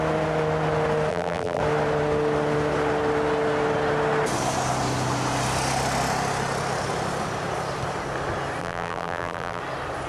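An engine running steadily, a low hum with several tones that sag slightly in pitch. About four and a half seconds in the hum abruptly thins to a lower drone and a hiss comes up, and the sound grows fainter toward the end.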